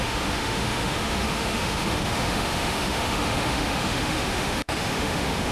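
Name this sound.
car engine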